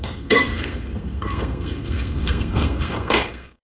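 A metal spoon stirring a chicken marinade in a glass bowl: soft scraping and squelching, with a couple of clinks against the glass near the start and another about three seconds in. It cuts off suddenly just before the end.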